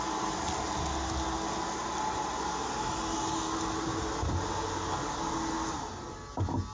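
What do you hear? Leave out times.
Hand-held hair dryer blowing steadily, with a constant motor hum under the rush of air.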